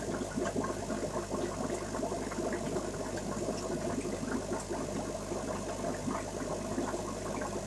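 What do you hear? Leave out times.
Aquarium water bubbling and trickling steadily over a constant low hum, the sound of the tank's running filtration or aeration.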